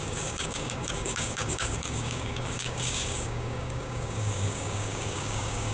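A Posca acrylic paint marker being shaken by hand, its mixing ball rattling in a quick run of about eight sharp clicks over a second and a half, with one more click shortly after. A low steady hum runs underneath.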